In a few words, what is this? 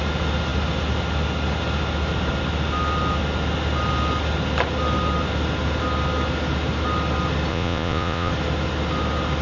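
heavy vehicle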